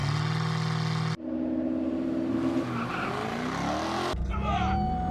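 Jaguar F-Type SVR's supercharged V8 revving up and held at high revs on the start line. It then cuts to both it and a Nissan GT-R launching, engines rising in pitch, with a short tyre squeal about five seconds in.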